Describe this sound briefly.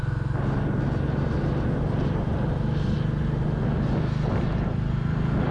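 Motorcycle engine running steadily while riding, with a fairly even pitch.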